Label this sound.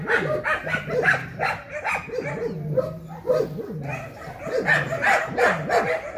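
dog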